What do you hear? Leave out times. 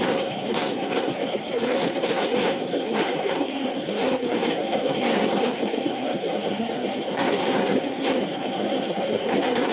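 Homemade corn sheller, a wheel driven by a repurposed ceiling-fan motor, running steadily as a dried corn cob is pressed against it. The kernels are stripped off with a rapid, irregular clatter of clicks over the motor's hum.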